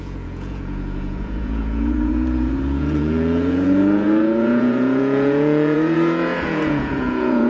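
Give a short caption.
Ferrari Mondial 3.2's V8 through a custom exhaust, heard from inside the cabin.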